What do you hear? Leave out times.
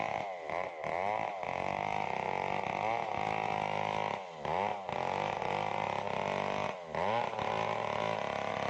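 Stihl chainsaw ripping lengthwise through a waru log, its two-stroke engine running flat out under load, with many brief dips.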